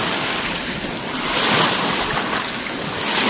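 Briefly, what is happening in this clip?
Small lake waves lapping and breaking over a rocky shore.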